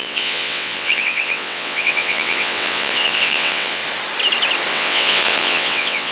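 Small waves washing onto a sandy beach in a steady hiss, with a small bird repeating short, quick chirping trills over it and a single click about two and a half seconds in.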